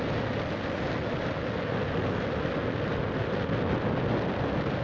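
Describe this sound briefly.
Steady rush of wind over the microphone of a moving motorbike, mixed with its running engine and tyre noise.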